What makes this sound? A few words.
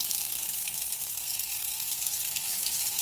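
faucet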